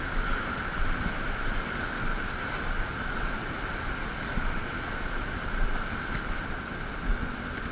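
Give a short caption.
Steady wash of surf breaking in shallow water, with wind rumbling unevenly on the microphone.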